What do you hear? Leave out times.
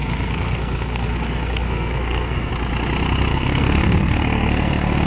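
Zetor 3211 tractor's diesel engine running steadily under load while pulling a spring-tine cultivator.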